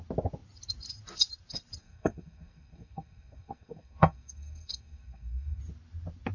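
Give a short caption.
Steel Forstner bits being lifted out of one wooden holder and set into the holes of another: scattered light knocks of the bit shanks against wood, with a few metallic clinks of steel on steel.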